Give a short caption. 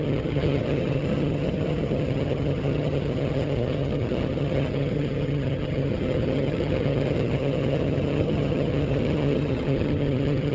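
Tipsy Nipper light aircraft's engine and propeller droning steadily in cruise flight, heard from the cockpit.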